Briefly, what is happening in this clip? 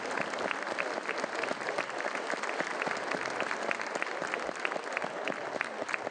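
Large audience applauding.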